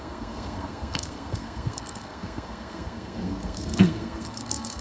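Mostly quiet, with faint rustles and light clicks of a kitten's paws and a small toy ball on a fabric couch. One soft thump about four seconds in as the kitten's paw strikes the ball.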